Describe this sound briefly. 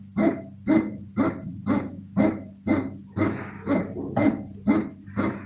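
Kiwi KMC 6955 bread maker kneading dough.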